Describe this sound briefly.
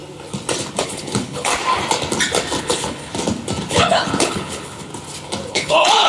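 Badminton rally in a large hall: rackets repeatedly striking the shuttlecock.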